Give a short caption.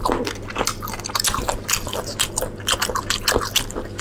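Close-miked crunchy, wet chewing of boneless chicken feet in a sour-spicy sauce.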